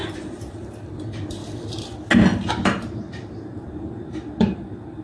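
Slotted steel spoon clinking and scraping against a steel bowl while mixing chunks of raw mango coated in chili masala. A few separate clinks, the loudest about two seconds in, then another near the end.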